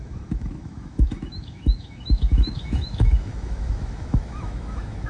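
Small birds chirping: a run of short, quickly repeated high chirps, then a louder whistled call near the end. Under them are a low rumble and several sharp low thumps.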